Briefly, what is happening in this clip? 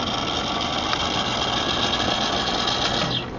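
Waffle-shop work sounds: scattered clicks and two short clatters over a steady appliance hum.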